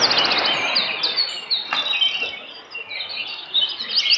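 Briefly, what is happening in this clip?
Several songbirds singing at once: overlapping high chirps, trills and short whistles.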